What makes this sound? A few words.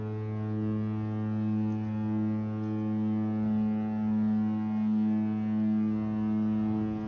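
ship horn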